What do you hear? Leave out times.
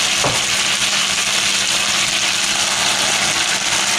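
Peppers, onion and freshly added shredded tomato sizzling in butter in a hot frying pan, a steady hiss, while a spatula stirs them.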